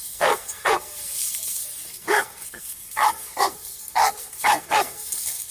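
A dog barking in play, about nine short, sharp barks in quick, uneven bunches.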